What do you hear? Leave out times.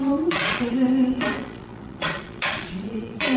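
A cooking spoon scraping and clinking against a stainless-steel skillet as sausages and peppers in sauce are stirred, in a series of short, irregular strokes.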